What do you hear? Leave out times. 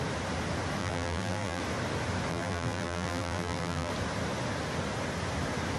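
Waterfall on a mountain creek: white water cascading over stepped rock ledges with a steady, unbroken rush.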